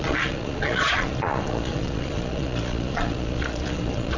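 Silicone spatula stirring a thick, creamy chicken, black bean and corn filling in a skillet: a handful of soft, wet squelching strokes, with one sharper click about one and a half seconds in.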